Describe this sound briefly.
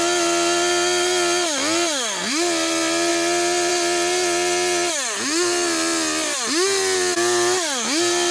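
Stihl two-stroke chainsaw cutting into a log.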